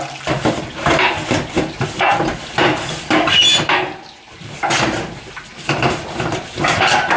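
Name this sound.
hammer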